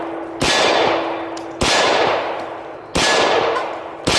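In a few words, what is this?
pistol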